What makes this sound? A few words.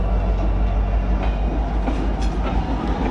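freight train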